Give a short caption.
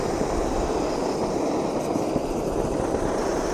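MAP-gas torch flames burning with a steady roaring hiss while heating a gold bead in a graphite mould to melt it into a bar. The first stretch is several torches firing into a small ceramic-fibre furnace.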